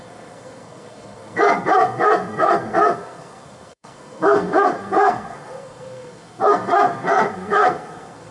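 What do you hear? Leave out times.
Dog barking in six quick bouts of about six to eight rapid barks each.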